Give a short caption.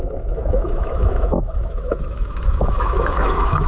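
Muffled water noise picked up by a camera held underwater: a steady churning hiss and gurgle.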